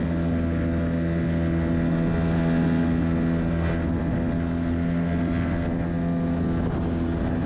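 Outboard motor of a small aluminium dinghy running at a steady throttle, its pitch holding constant, as the boat travels through swell.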